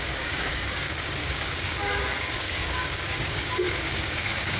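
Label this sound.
frying food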